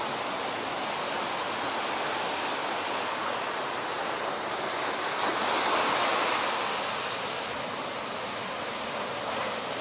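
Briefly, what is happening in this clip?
Heavy ocean surf breaking.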